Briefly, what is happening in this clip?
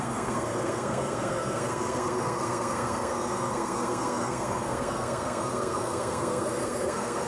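Handheld propane sear gun lit and held on the meat: a faint hiss, a sharp click as it lights.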